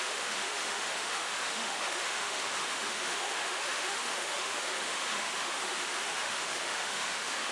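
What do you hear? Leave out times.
Steady rushing noise.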